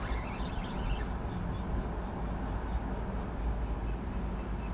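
Steady rumbling roar of wind and rushing water below a river dam, with wind buffeting the microphone.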